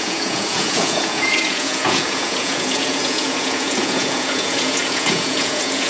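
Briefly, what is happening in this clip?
Tap water pouring steadily into a metal bowl of duck eggs in a stainless-steel sink.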